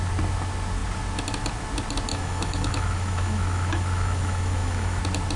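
Computer clicks in small clusters of two to four, about every second or so, over a steady low electrical hum.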